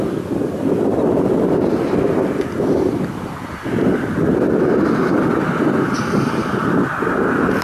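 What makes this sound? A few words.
wind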